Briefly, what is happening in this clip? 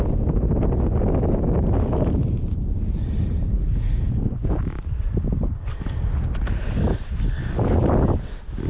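Wind buffeting a GoPro's microphone: a loud, steady low rumble that swells and drops in gusts.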